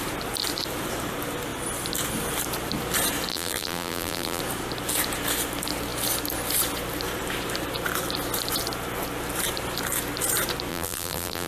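Knife cutting a thick bison hide free from the carcass while it is pulled back by hand: scattered faint, irregular crisp ticks and wet squishes over a steady low hum.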